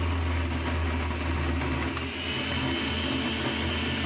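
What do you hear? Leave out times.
A Bajaj food processor's 600-watt motor runs continuously as carrots are pushed through its grating disc.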